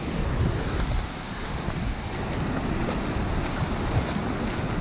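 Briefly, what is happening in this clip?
Small surf waves breaking and washing over the shallows, with wind buffeting the microphone in a low rumble.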